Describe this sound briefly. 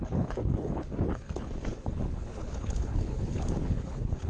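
Wind buffeting the microphone over the rumble of a Scott Ransom mountain bike's knobby tyres on a fast dirt-and-gravel descent, with frequent clicks, knocks and rattles as the bike goes over bumps.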